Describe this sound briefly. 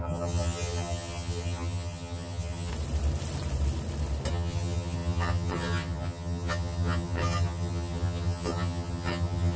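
Diced potato frying in hot oil in a pan, sizzling steadily, over a low steady hum.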